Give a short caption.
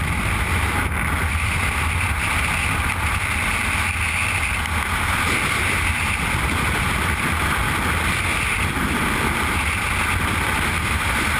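Skydiving freefall wind: air rushing past a body-worn camera's microphone at freefall speed, a steady, loud, unbroken rush with buffeting on the microphone.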